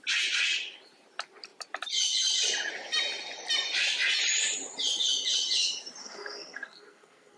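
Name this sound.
bird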